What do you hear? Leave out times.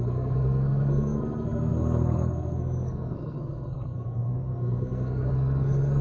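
Semi truck's diesel engine pulling away through the gears.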